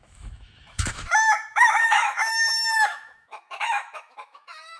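A rooster crows once, loud and drawn out for about two seconds, starting about a second in, followed by a few short clucks near the end.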